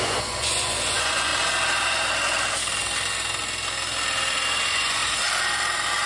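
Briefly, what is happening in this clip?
Electric belt sanders running while a hand-forged coil-spring steel knife blade is ground against the belt, a steady grinding noise.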